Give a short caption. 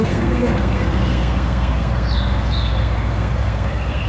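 Many honeybees buzzing in a steady drone around a nuc being transferred into an open hive.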